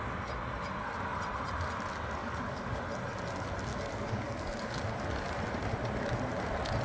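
Wind rushing over the microphone and road noise from a Miku Super 3000 W electric motorcycle accelerating from a standstill up a hill to about 40 km/h. The noise is steady and grows a little louder near the end.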